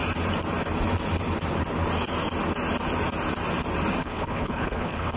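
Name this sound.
spark igniter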